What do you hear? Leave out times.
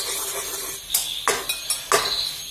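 A spoon knocking against a small non-stick kadai while melting ghee is spread in it.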